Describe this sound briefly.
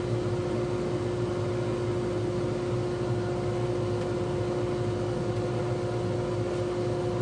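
Wood lathe running steadily, a motor hum with a steady whine as a pen blank spins between centres.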